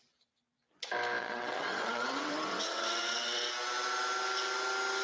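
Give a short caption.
Table-mounted router switched on.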